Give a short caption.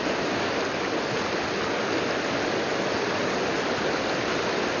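River rapids rushing over and around granite boulders: a steady, even rush of white water.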